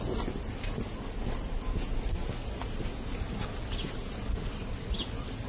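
Horse shifting on its hooves: faint, scattered knocks and clicks.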